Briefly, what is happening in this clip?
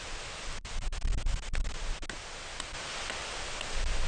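Knife carving a hardwood fork blank on a stump.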